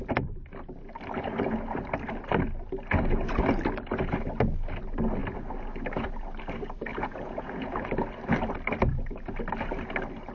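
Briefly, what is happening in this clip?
Water splashing and sloshing around an acoustic guitar being dunked and drawn through the water beside a paddleboard, in a choppy run of many short splashes, with a few faint steady tones underneath.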